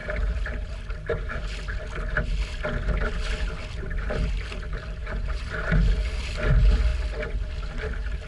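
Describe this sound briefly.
Water rushing and splashing irregularly along the hull of a Mellonseed skiff under sail, with wind buffeting the microphone as a low rumble.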